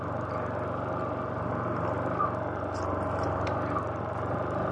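Motorcycle engine running steadily while the bike rides along a rough grassy trail, with one sharp knock a little under halfway through.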